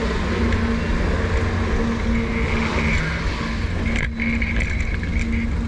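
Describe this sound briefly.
Steady low rumble of wind and road noise picked up by a bicycle-mounted microphone as the bike rolls along.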